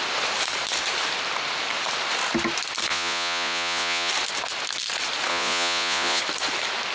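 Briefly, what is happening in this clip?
Dead twigs and small branches snapping and cracking.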